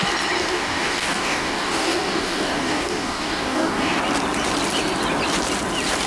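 Steady outdoor ambience from a film soundtrack: an even, quiet hiss with a few faint ticks, more of them near the end.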